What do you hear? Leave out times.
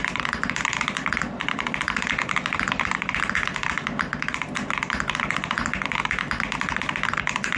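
Fast, continuous typing on a dyz65 mechanical keyboard with lubed KTT Sweet Orange linear switches, in a foamless acrylic case with a top-mounted gravoply plate: a dense stream of key clacks.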